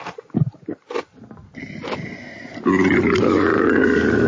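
Camel bellowing: a loud, long, rough groaning call that starts about three seconds in, after a few short soft sounds.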